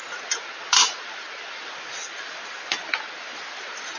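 A few scattered sharp clicks and knocks of small objects being handled, the loudest about half a second in with a brief ring after it.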